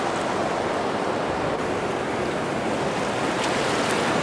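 Steady rush of churning wake water beside a moving boat's hull, mixed with wind noise on the microphone.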